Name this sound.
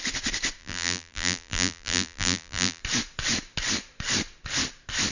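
brush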